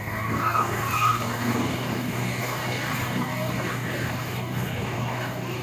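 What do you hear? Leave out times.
Truck engine running steadily, heard from inside the cab as it drives down a hill road.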